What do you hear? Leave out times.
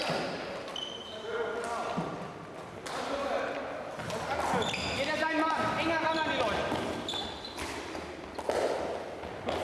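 Floorball game in a reverberant sports hall: players and onlookers calling out throughout, with frequent clacks and knocks of plastic sticks and ball and footfalls on the hall floor.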